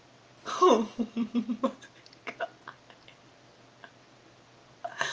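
A young woman laughing: a sudden burst then a quick run of ha-ha pulses that trails off, a few faint clicks, and another short breathy laugh near the end.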